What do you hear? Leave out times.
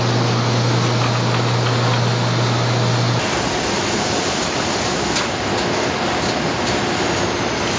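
Steady fan whir of commercial tumble dryers running.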